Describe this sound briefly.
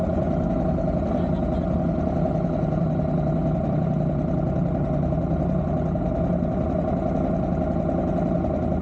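Motorcycle being ridden at a steady pace: engine and road noise as one steady, unbroken drone.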